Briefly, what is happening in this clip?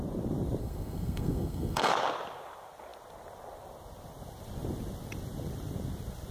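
Ruger LCP II .380 pocket pistol fired in slow, aimed single shots.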